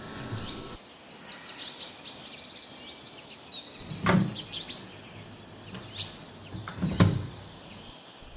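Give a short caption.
Birds chirping and twittering in many short high calls.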